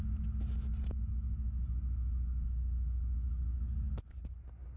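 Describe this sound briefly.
Diesel locomotives idling at the platform: a steady low rumble with a hum in it, with a few light clicks.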